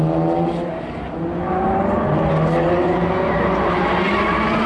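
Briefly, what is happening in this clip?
A car drifting in circles: its engine revs up and down over and over as the tyres squeal through each slide.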